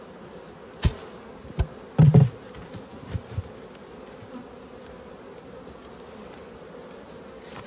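Honeybees buzzing steadily around an open hive. A few sharp knocks come between about one and three and a half seconds in, the loudest a quick cluster about two seconds in, as the hive lid is set down onto the polystyrene hive box.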